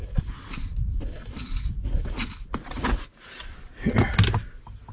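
A replacement heater blower motor's plastic squirrel-cage fan spun by hand, turning with only a light rustling whirr that is quiet. A couple of loud knocks about four seconds in.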